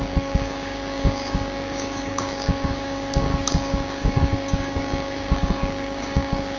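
Computer keyboard typing, picked up as quick, irregular muffled key thuds, over a steady electrical hum.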